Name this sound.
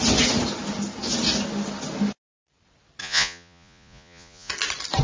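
running water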